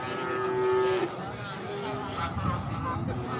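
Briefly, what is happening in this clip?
Goats bleating, several calls over one another.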